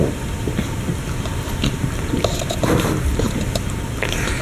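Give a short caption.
Fawn pug chewing and gnawing on a plush hamburger toy, faintly, with scattered small clicks and a few soft breathy snuffs.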